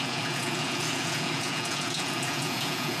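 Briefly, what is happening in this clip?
Hot pasta cooking water being poured off into a sink, a steady pour of water splashing into the basin.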